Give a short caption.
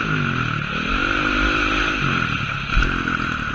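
Dirt bike engine ridden hard around a motocross track, heard from the rider's helmet. The revs climb and drop over and over with throttle and gear changes, over a steady rush of noise, with a few brief knocks along the way.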